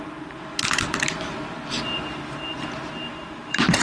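Computer keyboard keys being pressed: a quick run of clicks about a second in and another couple of clicks near the end.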